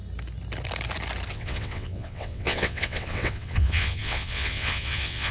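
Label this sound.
plastic bag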